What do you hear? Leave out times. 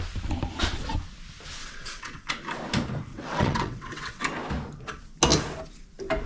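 Rummaging through a metal tool chest while searching for pliers: drawers and lid handled, tools clattering, in a string of irregular clicks and knocks with a couple of low thuds.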